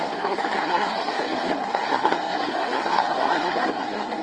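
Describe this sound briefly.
Mil Mi-8 helicopter heard from on board: its twin turboshaft engines and rotor make a steady, loud drone with faint high whining tones running through it.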